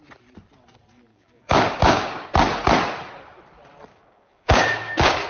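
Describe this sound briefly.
Compensated Glock 43X 9 mm pistol firing quick shots with short echoing tails. There are two shots.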